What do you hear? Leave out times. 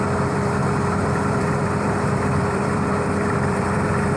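Large engine of the bore-drilling equipment running steadily at constant speed behind its cooling grille, with a steady whining tone over the engine noise.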